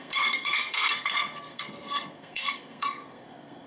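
Metal cookware clinking and knocking against a stainless wire-mesh strainer as cooked raspberry sauce is poured and scraped into it. A quick run of clinks with a short ring for about the first second and a half, then a few single clinks, dying down near the end.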